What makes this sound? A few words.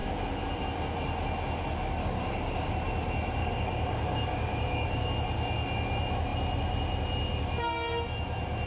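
diesel locomotive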